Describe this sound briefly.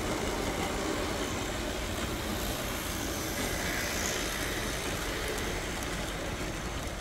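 Märklin Z-scale Class 194 'Crocodile' electric model locomotive running with its freight train: a steady whirring rumble of the small motor and wheels on the track.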